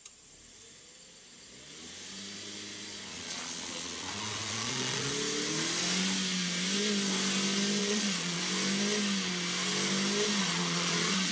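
Toyota Calya's 1.2-litre four-cylinder engine revving hard while the front-wheel-drive car is stuck in deep mud. The engine rises in pitch from about one and a half seconds in, then swells and dips repeatedly as the throttle is worked, and eases off near the end.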